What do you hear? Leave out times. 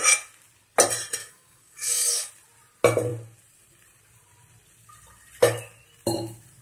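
A spatula scraping and knocking against a stainless steel pan and pressure cooker as cooked whole masoor dal is scooped into the masala and stirred.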